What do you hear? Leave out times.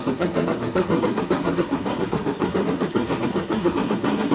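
BR Standard Class 4 2-6-4 tank engine No. 80135 working a train.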